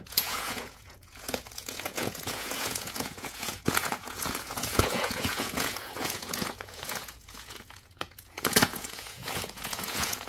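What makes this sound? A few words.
mailing envelope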